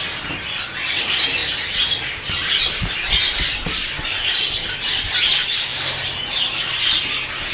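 A roomful of budgerigars chattering and squawking without pause, many short overlapping calls, with a few light knocks.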